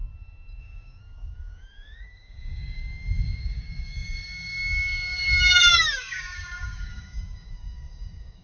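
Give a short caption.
Electric FPV wing (ZOHD Dart V2) with a 2507 brushless motor and a 5-inch two-blade prop, whining high overhead.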